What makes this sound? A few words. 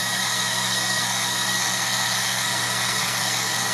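wind generator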